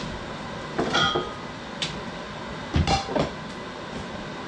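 Kitchen dishes knocking and clinking twice: a clink with a brief ring about a second in, then a heavier knock and clatter about three seconds in, over a steady background noise.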